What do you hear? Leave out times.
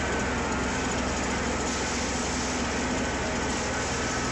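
A small engine running steadily and loudly, with no change in speed.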